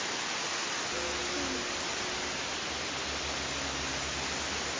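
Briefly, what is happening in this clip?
Waterfall rushing: a steady, even roar of falling water down a high rock face.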